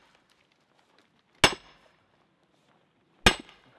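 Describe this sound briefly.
Sledgehammer driving a steel splitting wedge into a stump.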